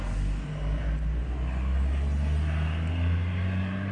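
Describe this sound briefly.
A motor vehicle's engine running close by.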